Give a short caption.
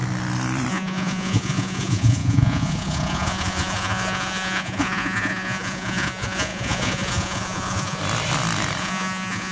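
Dirt bike engines revving up and down as they are ridden round a motocross track, the engine pitch repeatedly rising with the throttle and dropping back.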